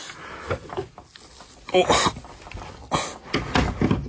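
Old rusty padlock on an iron door hasp being handled and worked open: a few light metal clicks and rattles, the sharpest click near the end.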